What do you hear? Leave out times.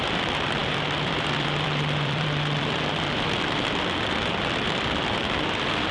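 Loud, steady rush of air with a small motor's high whine, heard from a camera carried aloft.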